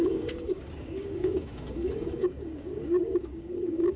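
Domestic pigeons cooing: a run of rolling, wavering coos, one straight after another.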